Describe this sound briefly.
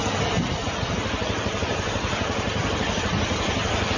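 Honda CRF250 Rally's single-cylinder engine running under way, with wind rushing over the microphone.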